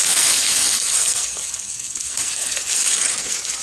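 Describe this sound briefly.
Rustling of leaves and grass and scraping in soil as gloved hands dig out and pull up taro runners.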